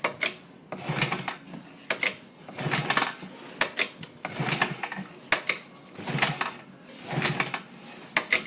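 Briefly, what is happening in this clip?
Scooter kick-starter being cranked over and over.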